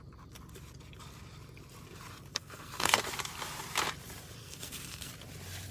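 A person chewing a mouthful of fried chicken sandwich with crunchy breading, with a few louder crunches about two and a half and three and a half seconds in.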